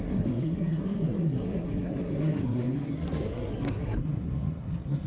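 Wind buffeting the microphone as a steady low rumble, with a faint wavering hum underneath.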